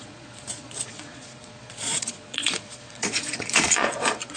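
A few brief rustling and scraping handling noises at a workbench, the loudest a cluster lasting about a second from roughly three seconds in, over a steady low hum.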